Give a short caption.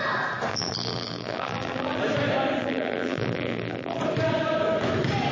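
Basketball game in a gym hall: players' indistinct shouts and calls, with a basketball bouncing on the hardwood court, all echoing in the hall.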